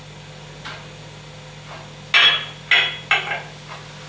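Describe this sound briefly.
Porcelain coffee cup clinking as it is set down.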